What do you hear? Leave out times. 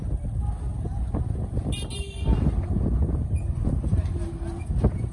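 Steady low rumble of motorcycle and street traffic.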